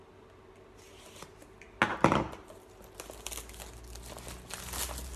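Plastic cellophane wrap being cut and torn open on a small cardboard vape-kit box: a sharp rip about two seconds in, then crinkling as the film is pulled away.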